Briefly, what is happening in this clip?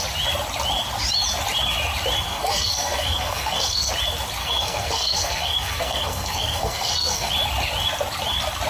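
Birds chirping steadily.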